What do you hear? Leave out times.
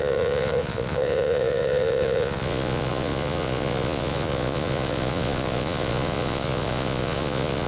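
Small engine running a coconut grater machine: a steady engine drone with a wavering mid-pitched whine that swells and fades.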